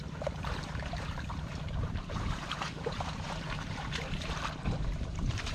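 Shallow muddy water in a flooded rice field splashing and sloshing in short, irregular bursts as hands grope through mud and grass for fish, over a steady low wind rumble on the microphone.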